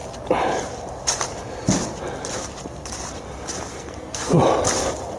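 Footsteps crunching through dry leaf litter, about two steps a second, with a few louder knocks about a half, one and a half and four and a half seconds in, the loudest near the end.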